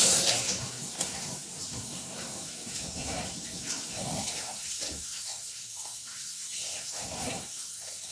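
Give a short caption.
Kitchen tap running into a plastic basin in the sink.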